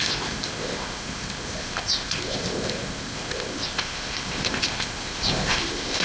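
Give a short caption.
Plum-headed parakeet chirping.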